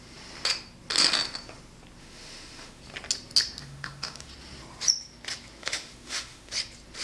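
Mag-Lite aluminium flashlight being assembled by hand: a click and a longer scrape as the battery adapter goes into the barrel, then a run of short scraping clicks, about two a second, as the tail cap is twisted onto its threads against the spring.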